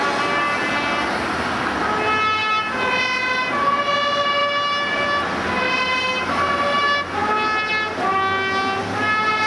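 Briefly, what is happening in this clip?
Trumpets playing a tune in held, bright notes, the pitch stepping up and down from one note to the next.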